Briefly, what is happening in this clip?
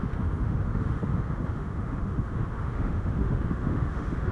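Airflow from a paraglider in flight rushing over the camera microphone: a steady low wind rumble with constant flutter.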